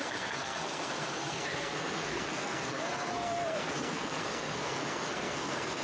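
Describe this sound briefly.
Small rocky mountain stream rushing and splashing over rocks, a steady wash of running water.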